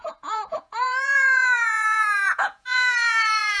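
A baby's voice: a few short babbling sounds, then two drawn-out cries, the first about a second and a half long and slightly falling, the second shorter, with a brief click between them.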